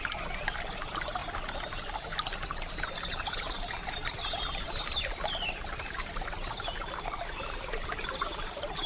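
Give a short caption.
Steady trickling of a stream, with occasional short bird chirps over it.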